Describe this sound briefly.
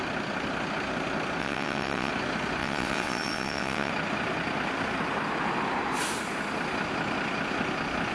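Mercedes-Benz fire engine's diesel engine idling steadily.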